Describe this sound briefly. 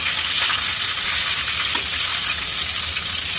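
Whole chicken deep-frying in hot oil in a stainless steel pot.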